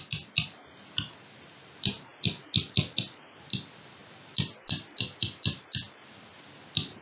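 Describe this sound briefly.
Sharp light clicks in irregular quick runs, from a stylus tapping on a pen tablet as chemical formulas are hand-written on screen.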